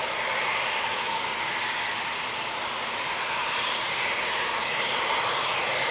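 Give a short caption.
Twin Eurojet EJ200 turbofan engines of a Eurofighter Typhoon running.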